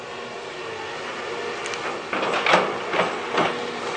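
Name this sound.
excavator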